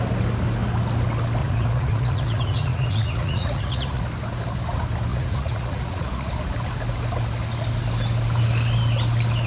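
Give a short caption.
Ambience of a shallow rocky creek: a faint steady wash of water over a low, steady rumble.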